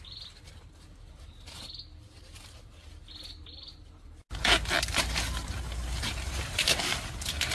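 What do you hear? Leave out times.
A bird chirps faintly a few times in near quiet.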